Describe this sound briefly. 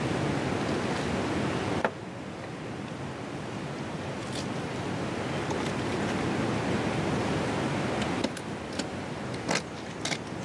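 A fish being filleted with a knife on a plastic cutting board.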